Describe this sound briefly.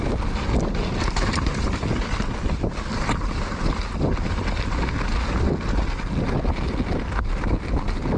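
Mountain bike descending a rough gravel and rock trail: tyres rolling over stones and the bike rattling with many small knocks, under steady wind noise on the camera's microphone.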